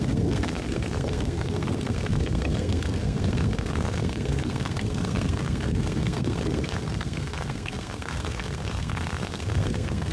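Wind buffeting the microphone in a steady heavy rumble, with scattered sharp crackles and ticks throughout.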